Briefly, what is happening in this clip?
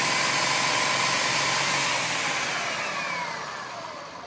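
A knife tapping and scraping spices off a plate into a plastic food-processor bowl, a string of separate clicks and taps.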